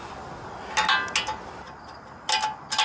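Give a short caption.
Adjustable wrench clinking against a motorcycle's O2 sensor and exhaust header pipe as it is worked loose and refitted for each turn.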